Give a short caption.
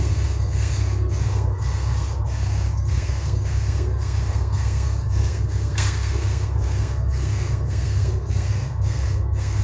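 Steady low mechanical hum with a fainter hiss above it, unchanging throughout.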